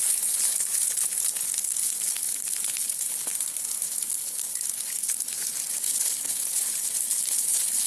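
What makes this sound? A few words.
fire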